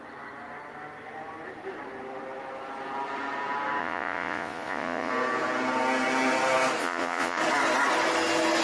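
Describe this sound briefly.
Helicopter flying over.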